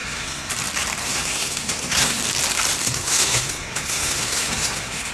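Shiny metallic foil wrapping crinkling and crackling as it is handled and peeled open by hand, with louder crackles about one and a half seconds in and again about three seconds in.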